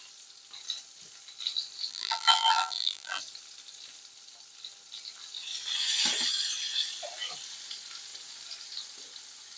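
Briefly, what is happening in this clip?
Pancakes frying in pans with a faint steady sizzle, broken by repeated short scrapes and clinks of a utensil against the pan.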